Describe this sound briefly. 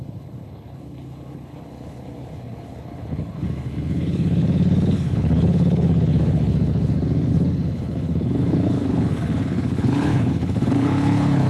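Loaded dual-sport motorcycles riding past one after another on a dirt forest track, their engines revving and growing louder as each comes close and goes by. Two main pass-bys.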